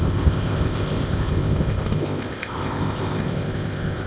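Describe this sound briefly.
Motorbike running along a wet road, with wind rumbling on the microphone.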